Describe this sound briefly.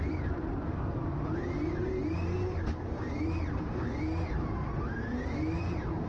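Drift car's engine heard from inside the cabin, revved hard and repeatedly.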